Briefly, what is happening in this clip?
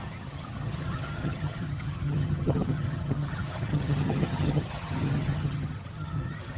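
Small waves washing up on a sandy beach.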